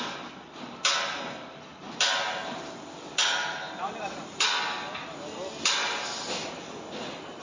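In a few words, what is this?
hammer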